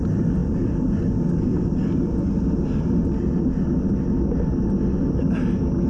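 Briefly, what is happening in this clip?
Steady rumble of wind buffeting a bicycle-mounted action camera's microphone, mixed with tyre noise on asphalt, as a road bike is ridden. A faint steady high whine runs above it.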